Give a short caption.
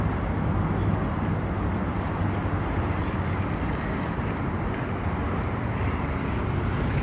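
Road traffic noise.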